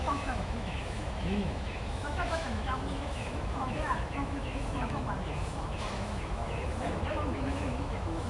太武山, Kinmen County - Tourist Area
the wind, Traffic Sound, Tourists
Zoom H2n MS +XY
福建省, Mainland - Taiwan Border